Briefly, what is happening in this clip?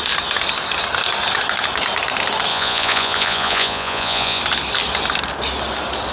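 Aerosol spray paint can spraying in a steady hiss.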